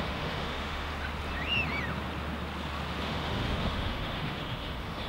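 Baltic Sea surf washing on a sandy beach, a steady rushing noise with a low rumble underneath. A bird gives a short rising-and-falling call about one and a half seconds in, and a quick run of chirps follows between about three and a half and four and a half seconds in.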